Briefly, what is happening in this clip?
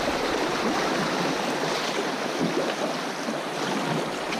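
Fast shallow river riffle rushing and splashing around an inflatable PVC boat, with a few brief splashes scattered through.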